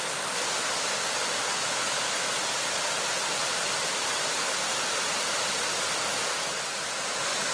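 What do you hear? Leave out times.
Waterfall cascading down a rock face into a rocky stream.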